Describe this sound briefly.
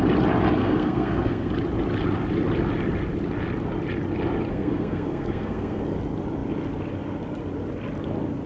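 Pratt & Whitney radial piston engines of vintage propeller warbirds flying past.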